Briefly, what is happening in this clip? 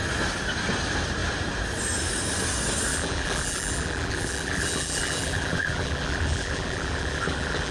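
Container freight train's flat wagons rolling steadily past with a continuous rumble and a steady high wheel squeal.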